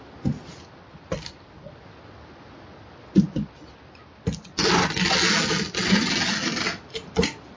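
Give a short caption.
Clear packing tape being pulled off a handheld tape dispenser and pressed onto a cardboard box.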